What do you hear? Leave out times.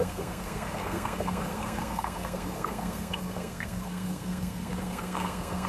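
Sea water washing and trickling among breakwater rocks, with small clicks and rustles of a needlefish being handled and unhooked from a metal jig.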